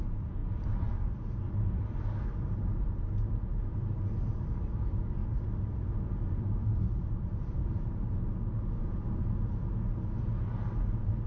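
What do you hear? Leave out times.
Steady road and engine rumble heard from inside a moving car's cabin.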